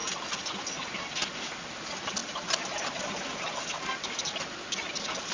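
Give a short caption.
Yakisoba noodles and pork with onion frying in two pans on a gas stove: a steady sizzle with scattered sharp clicks of utensils against the pans.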